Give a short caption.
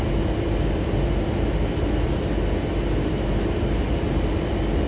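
Inside the cabin of a Scania N280UD biogas bus: the engine and drivetrain drone as it pulls along.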